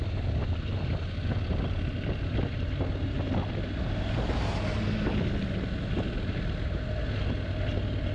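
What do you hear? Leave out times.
Honda NC750X's parallel-twin engine running steadily at low road speed, with wind noise on the microphone.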